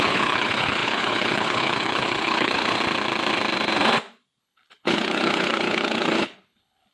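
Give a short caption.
A fast mechanical rattle in three bursts.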